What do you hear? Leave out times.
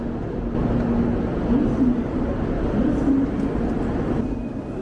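Station platform ambience beside a standing shinkansen: a steady low rumble and hum from the stopped train.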